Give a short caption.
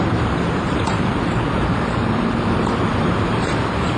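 Tennis ball being struck and bouncing on a court.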